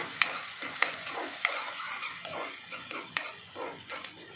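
Metal ladle stirring chopped onions and ginger-garlic-chili paste frying in oil in a metal kadhai: a steady sizzle with sharp clinks and scrapes of the ladle against the pan about once a second.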